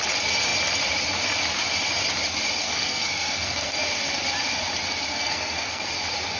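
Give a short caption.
Steady mechanical whirring and hum from the motorised drive of a kinetic rope sculpture, with several thin high whining tones and a few faint ticks.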